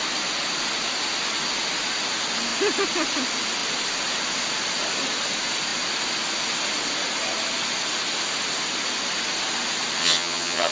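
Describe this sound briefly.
Steady rushing noise of water at an indoor pool.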